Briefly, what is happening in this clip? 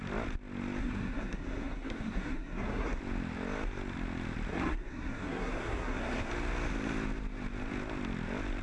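Motocross dirt bike engine revving hard and dropping off again and again as the bike is ridden around the track, with brief cuts in the sound and some clattering.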